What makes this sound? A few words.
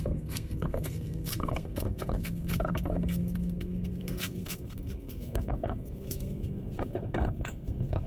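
clinking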